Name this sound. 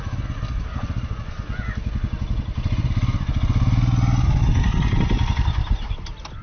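motorcycle engine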